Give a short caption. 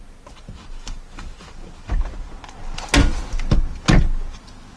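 Plastic twist-lock push clips being pressed and turned into the plastic lower bumper cover and fender liner: a series of irregular sharp clicks and knocks.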